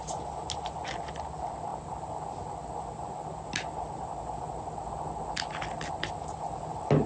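Small plastic clicks and taps from hands handling lip-tint containers and their caps: a few sharp clicks, the clearest about three and a half and five and a half seconds in, and a duller thud near the end, over a faint steady hum.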